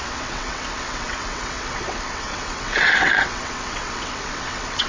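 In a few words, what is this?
drinking straw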